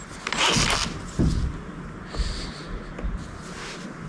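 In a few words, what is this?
power drill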